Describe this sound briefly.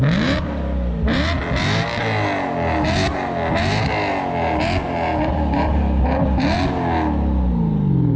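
BMW E92 M3's 4.0-litre V8 revved repeatedly through a valved aftermarket full exhaust system. Each throttle blip rises and falls in pitch, with sharp cracks between revs.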